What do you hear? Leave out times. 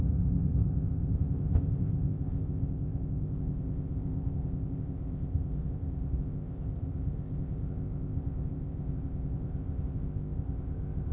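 Boeing 787 Dreamliner's engines on the takeoff roll, heard from inside the cabin: a loud steady rumble with thin whining tones that rise slowly in pitch as the aircraft gathers speed.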